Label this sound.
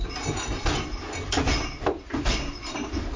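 clatter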